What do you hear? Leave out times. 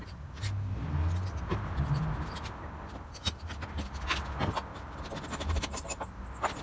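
Cast-iron and steel parts of a Wilton Bullet bench vise being handled on a wooden workbench: scattered metal clinks and knocks with some scraping, in irregular clusters.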